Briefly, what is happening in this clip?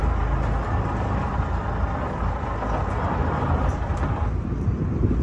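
A boat's engine running steadily under wind and water noise, its level and tone shifting abruptly several times.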